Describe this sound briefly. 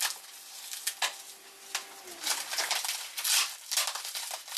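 Plastic film and bubble wrap crinkling and rustling in quick, irregular handfuls as a packed studio strobe is unwrapped.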